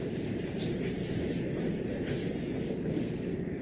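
Whiteboard eraser wiping a whiteboard in quick back-and-forth strokes, about four a second. A sharp tap comes near the end.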